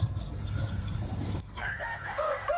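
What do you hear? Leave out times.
Several gamecocks (fighting roosters) crowing and clucking, their long calls overlapping one after another throughout.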